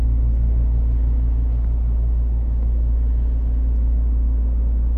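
A steady low hum: a deep, unchanging rumble with a faint droning tone above it.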